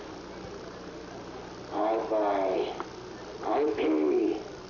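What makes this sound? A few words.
recorded voice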